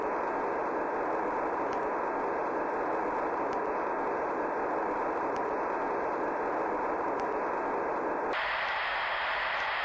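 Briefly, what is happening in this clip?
Loud, steady static-like rushing noise.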